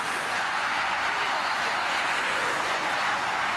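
Steady noise of dense motorway traffic, lorries and cars passing at speed.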